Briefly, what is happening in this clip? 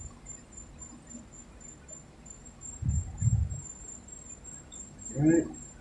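Soft handling sounds of a coin and hand on a paper scratch-off ticket on a table.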